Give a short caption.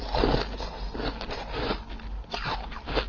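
Shaved ice being bitten and chewed, a steady run of sharp, irregular crunches.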